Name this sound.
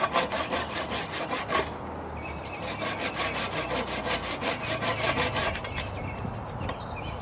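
hand saw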